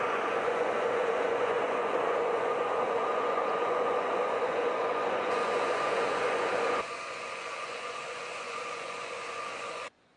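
Hair dryer blowing steadily while a soaked cat's fur is dried. It becomes quieter about seven seconds in and cuts off suddenly near the end.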